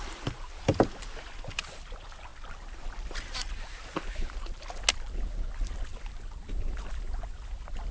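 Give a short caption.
Small fishing kayak on the water: water lapping and slapping against the hull under a low rumble, with scattered knocks and splashes.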